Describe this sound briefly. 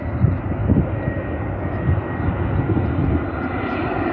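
Airbus A319 jet on final approach with gear down, passing low overhead.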